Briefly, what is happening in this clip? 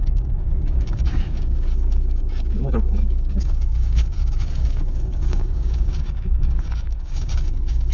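Cabin sound of a 1990 Lada Samara (VAZ-2108) creeping over a broken, rutted road: a steady low engine and road rumble with scattered small knocks and rattles.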